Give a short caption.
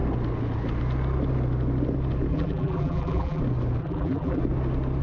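Yamaha Fascino scooter's single-cylinder engine running steadily under way, with wind rushing over the microphone.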